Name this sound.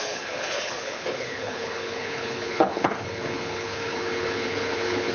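miter saw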